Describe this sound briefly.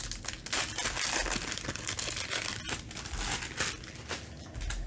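Foil trading-card pack wrappers crinkling and tearing as they are ripped open by hand, in repeated bursts.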